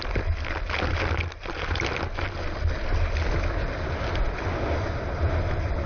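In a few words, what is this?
surfboard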